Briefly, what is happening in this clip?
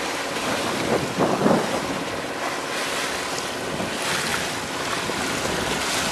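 Wind buffeting the microphone and water rushing along a sailboat's hull under sail.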